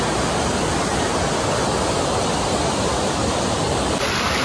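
Steady, even rushing noise of fast-flowing river water below the Kalu waterfall, unbroken throughout.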